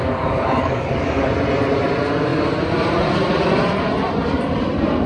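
Jet engines of a formation of military fighter jets flying overhead: a loud, steady roar.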